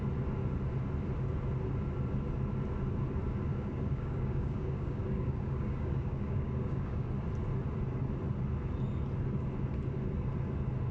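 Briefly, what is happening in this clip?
Steady rumble and hum of a diesel passenger train running at speed, heard from inside the carriage.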